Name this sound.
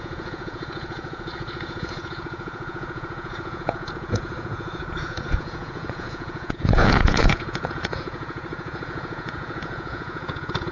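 mini bike engine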